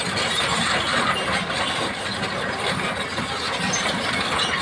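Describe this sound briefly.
Komatsu PC200 hydraulic excavator working.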